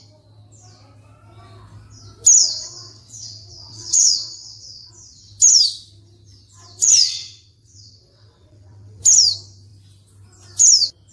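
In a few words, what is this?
white-eye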